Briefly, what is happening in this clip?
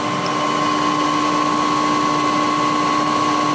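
CCI (Citron) surface grinder's spindle motor running, a steady hum with a high whine, driving its 12-inch grinding wheel at 1720 rpm.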